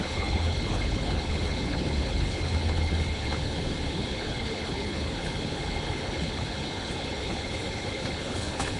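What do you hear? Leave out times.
Interior noise of a bus driving through town streets: the engine's low rumble swells and eases as it pulls away and slows, under a steady faint high whine.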